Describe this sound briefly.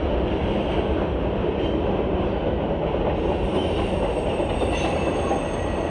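Freight cars of a CSX mixed train rolling past at close range: a loud, steady rumble of wheels on rail.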